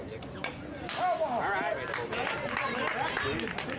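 A pitched baseball pops sharply into the catcher's leather mitt about a second in: a called or swinging strike. Several spectators' voices call out after it.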